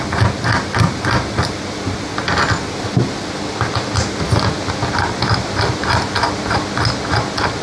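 Light, quick clicks from a ratcheting hex driver undoing the bolts that hold the two halves of a chrome Harley-Davidson brake caliper, about three clicks a second with a short pause about one and a half seconds in.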